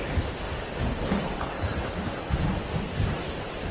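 Bare feet stepping and bouncing on foam dojo mats: soft, low thuds in an irregular rhythm.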